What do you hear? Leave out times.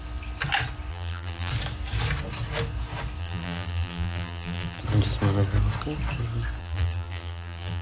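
Handling noises of hands applying adhesive to a bark-and-dirt terrarium background.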